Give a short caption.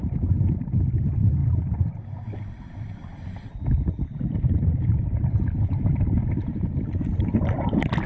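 Scuba diver breathing through a regulator underwater.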